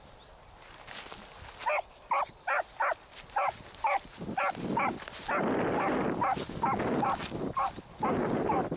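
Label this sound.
beagle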